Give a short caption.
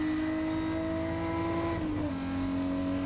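Ford Capri V6 race car engine at racing speed, heard onboard. The engine note climbs slowly through the revs and its pitch drops or jumps suddenly at about five gear changes.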